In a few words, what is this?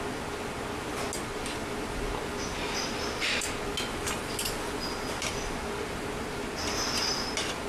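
tongs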